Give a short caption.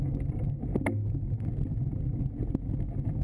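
Mountain bike rolling fast over a leaf-covered dirt trail, heard through a handlebar-mounted camera: a steady, loud low rumble of tyre and frame vibration mixed with wind on the microphone, broken by a few sharp knocks.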